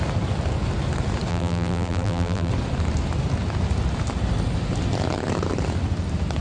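Steady rain on a city street, with wind rumbling on the microphone and traffic noise underneath, and scattered drops ticking close by. A brief louder rush comes about five and a half seconds in.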